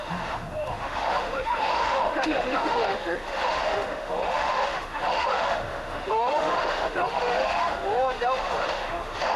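Two-man crosscut saw rasping through a log, pushed and pulled back and forth, with a stroke about once a second.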